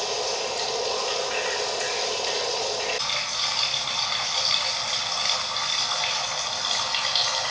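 Steady rushing, hiss-like noise with no clear source. About three seconds in it changes abruptly, losing its lower part and turning thinner and higher.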